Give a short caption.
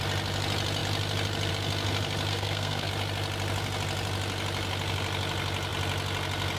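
Fishing boat's engine idling steadily, a constant low hum.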